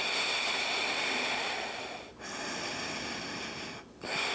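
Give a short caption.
A woman breathing slowly and audibly in and out through her nose.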